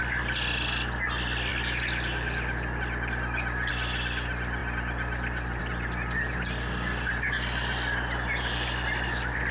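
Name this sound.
bird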